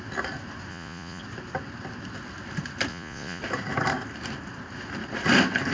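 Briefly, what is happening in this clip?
Metal adjustable wrench gripping and turning a threaded pipe fitting on a peripheral water pump's inlet. Irregular clicks, scrapes and knocks.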